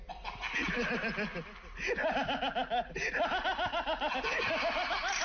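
Human laughter in rapid, repeated 'ha-ha-ha' bursts, several per second, getting louder about one and a half seconds in.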